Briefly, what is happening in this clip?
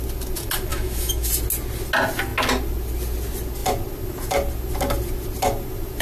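Scissors snipping a cardboard paper-towel tube.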